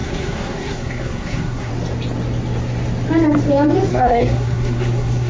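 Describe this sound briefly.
Indistinct voices talking on and off in the background of a small room, over a steady low electrical hum and faint trickling of aquarium water.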